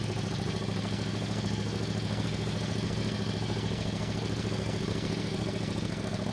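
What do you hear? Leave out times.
KTM 1290 Super Duke R's V-twin engine idling through an Akrapovic Evo exhaust with the baffle removed.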